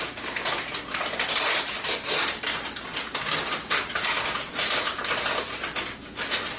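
Plastic garbage bags used as packing rustling and crinkling in a cardboard box as hands rummage through them, in irregular crackly bursts.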